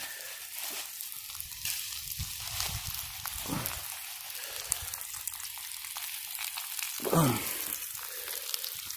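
Breaded bass fillets sizzling in hot oil in a cast-iron skillet: a steady crackling hiss of frying.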